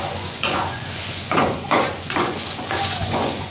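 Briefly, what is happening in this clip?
Spatula stirring lumps of jaggery in water in a nonstick pan over a gas flame.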